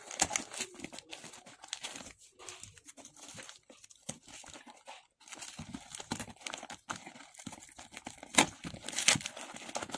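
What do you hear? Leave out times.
Hands tearing open a parcel, peeling brown packing tape and ripping cardboard, in irregular bursts of crackling and ripping.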